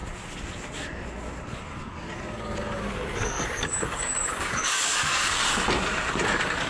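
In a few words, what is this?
rubbish truck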